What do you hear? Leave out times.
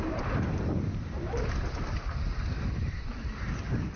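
Wind rushing over the microphone together with the rumble of downhill mountain-bike tyres rolling fast over a dirt and gravel trail, with scattered small clicks and rattles from the bike and loose stones.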